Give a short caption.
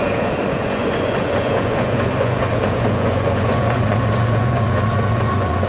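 Coal hopper cars rolling across a steel deck truss bridge, their wheels clattering over the rails.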